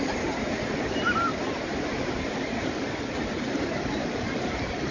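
Steady wash of small surf on a sandy beach, mixed with the chatter of a crowd of beachgoers.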